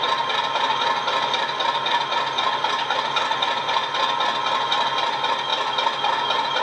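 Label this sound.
model locomotive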